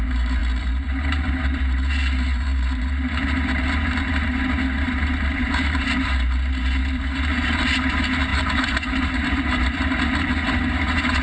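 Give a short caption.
Polaris RZR side-by-side running steadily while driving, its engine drone mixed with a constant loud rushing noise that does not let up.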